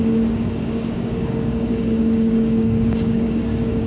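Steady machine hum, a low drone with a higher tone above it, with a faint brief tick about two and a half seconds in.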